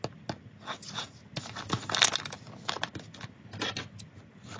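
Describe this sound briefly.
Paper being handled and opened: crisp rustling, sliding and tearing of paper and card, with scissors cutting paper, in many short irregular bursts.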